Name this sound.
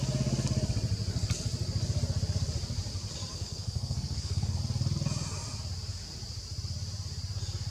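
engine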